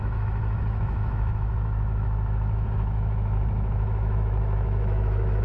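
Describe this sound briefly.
David Brown 995 tractor's four-cylinder diesel engine running steadily under load as it pulls a PTO-driven rotary hay rake.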